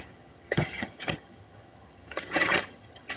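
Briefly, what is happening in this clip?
Dry bamboo poles knocking and clattering against each other as they are handled and laid across a woven bamboo basket, in irregular separate knocks.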